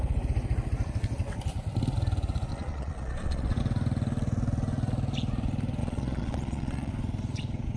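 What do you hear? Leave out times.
A motor vehicle passes close by.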